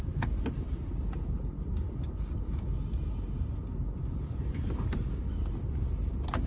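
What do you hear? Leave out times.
Steady low rumble of a motor vehicle, with a few scattered clicks and taps.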